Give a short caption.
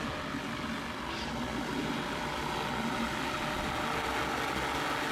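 Large electric scale RC helicopter (Vario AS350 Écureuil) flying.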